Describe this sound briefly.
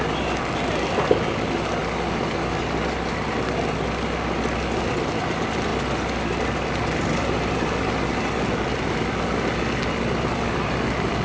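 An engine running steadily, with a constant low hum under a noisy outdoor background.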